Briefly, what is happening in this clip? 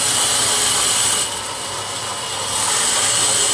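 Sawmill band saw ripping a fresh wattle log lengthwise: a loud, steady whine and rasp of the blade cutting through the wood.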